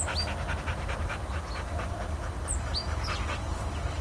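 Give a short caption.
Kars shepherd dog panting rapidly and faintly, in runs of quick, even breaths, with a few short high chirps over it.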